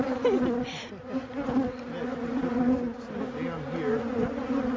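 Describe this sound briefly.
Many honey bees buzzing in a steady drone as they fly around an opened hive. The bees are agitated and defensive, cranky because of a nectar dearth.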